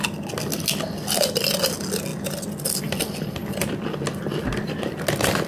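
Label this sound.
chip bag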